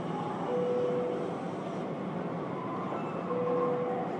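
Steady rumble of airport ramp noise, with a medium-pitched beep that repeats about every three seconds.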